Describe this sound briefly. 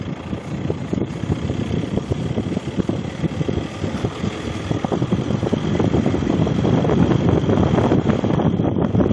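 Car driving along a snow-covered road, with wind buffeting the microphone over the rumble of the moving car.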